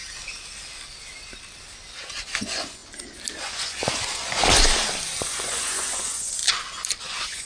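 Handling and wading noises of an angler spin-fishing from the water: a few sharp clicks and one louder rush of noise a little under four and a half seconds in.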